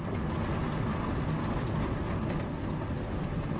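Steady rumble of a campervan's tyres on a wet gravel road, heard from inside the moving van, with faint ticks of grit or rain.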